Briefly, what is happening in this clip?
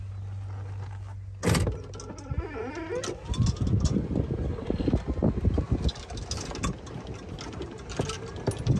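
Golf cart being driven over the course, its body rattling and jolting.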